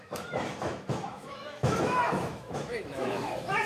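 Thuds of wrestlers' bodies and limbs hitting the wrestling ring mat, with a loud thump a little under two seconds in. Voices shout over it.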